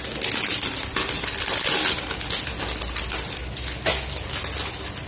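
Thin clear plastic film being peeled off a processed cheese slice, crinkling in irregular crackles that are busiest in the first half and thin out to a few sharper isolated crackles later.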